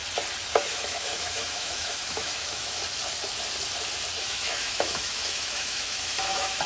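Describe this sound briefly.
Cut-up chicken thighs frying in oil in a pot, a steady sizzle as they brown, with sharp knocks every so often as a utensil stirs and turns the chicken against the pot.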